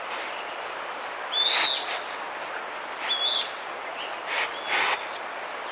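A faint, short, high chirp-like animal call that rises and then dips, heard twice about a second and a half apart, with softer, lower chirps following, over a steady faint hiss.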